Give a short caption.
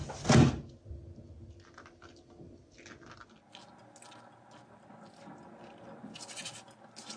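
Kitchen handling sounds.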